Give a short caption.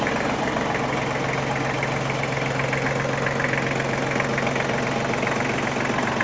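Iseki Geas AT33 tractor's diesel engine idling steadily at about 1,000 rpm.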